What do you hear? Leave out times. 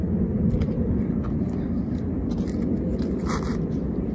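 Steady low wind rumble on a phone microphone, with five or six short scrapes and rustles spread through as someone clambers among the branches of a pine tree.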